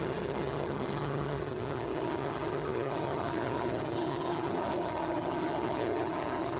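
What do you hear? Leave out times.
Several stock car engines running together, each pitch rising and falling as the cars lap the track under racing throttle.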